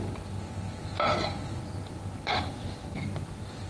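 Wooden spatula turning cooked rice in a metal pot, knocking sharply against the pot twice, about a second apart, with soft stirring in between.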